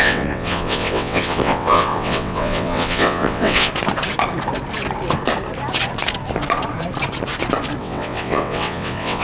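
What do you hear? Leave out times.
Pickleball paddles striking a hard plastic ball in a doubles rally.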